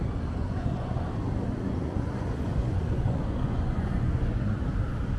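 Street traffic noise: a steady low rumble of vehicle engines and tyres in slow, congested traffic.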